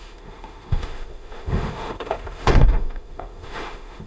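Caravan interior fittings being handled: a knock about a second in, some rattling, then a heavy thump a little past halfway as a door or panel is shut.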